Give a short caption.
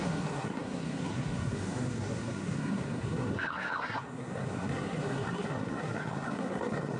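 A procession of motorcycles riding past one after another on a wet road, their engines running with tyres hissing on the wet surface.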